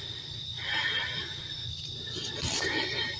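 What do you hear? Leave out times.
Night insects keep up a steady, high-pitched chirring.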